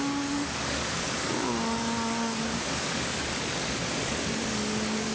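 A domestic cat meowing three times, each call sliding down and then holding a steady pitch, over the steady rush of a waterfall.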